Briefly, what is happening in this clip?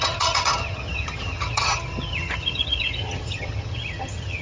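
Steel swords clashing against each other and against steel bucklers: quick clusters of metallic clanks that ring briefly.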